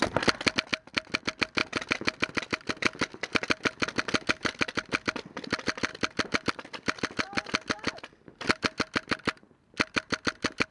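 Paintball marker firing rapid strings of shots, many per second, with two brief pauses near the end.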